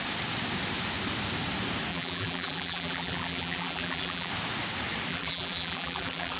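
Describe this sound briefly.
Steady rain falling on garden foliage and the ground, an even hiss throughout.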